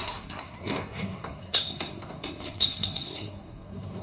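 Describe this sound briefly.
Small plastic toy building bricks clicking and rattling against each other and the table, mixed with plastic wrapper bags crinkling as the pieces are unwrapped and handled.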